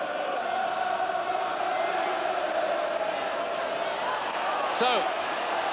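Football crowd singing and chanting in celebration of a goal: a steady mass of voices holding a sustained note.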